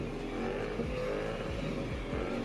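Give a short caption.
Drift car's engine revving hard, its pitch rising and falling again and again as the car is thrown around in a slide.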